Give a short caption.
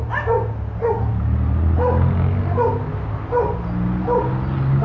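A dog barking in short, repeated barks.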